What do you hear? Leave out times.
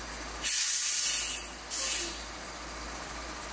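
Steady low rumble of a car driving.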